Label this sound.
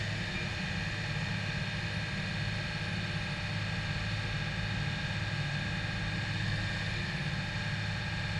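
pipelayer engine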